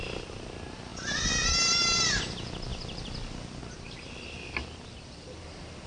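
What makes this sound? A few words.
animal call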